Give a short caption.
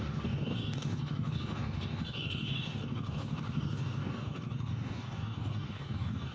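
Motorcycle engines running as a group of bikes rolls slowly along. The nearest engine gives a steady low, pulsing note.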